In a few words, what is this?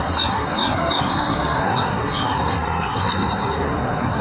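bird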